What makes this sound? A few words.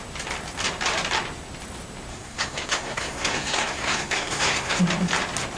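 hand rustle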